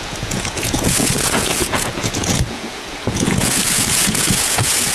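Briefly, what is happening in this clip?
Aluminum foil crinkling and crackling in irregular sharp bursts as it is peeled off the microphone cable, handled right against the shotgun mic.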